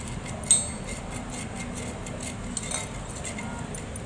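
Small metal hand grater being rubbed with a piece of food over a steel bowl: a run of light, quick rasping scrapes, with one sharper tick against the metal about a second in.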